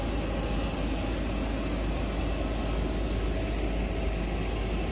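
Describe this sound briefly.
Steady vehicle noise: a continuous low rumble with an even hiss over it, unchanging throughout.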